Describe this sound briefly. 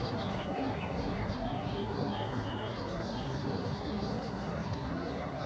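A dense chorus of short, high bird chirps and twitters over a steady outdoor background hum.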